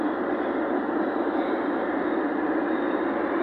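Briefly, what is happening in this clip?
Steady noise of a vehicle on the move: a continuous rush of road and engine noise that holds level throughout.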